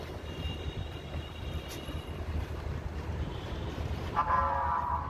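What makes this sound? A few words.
vehicle horn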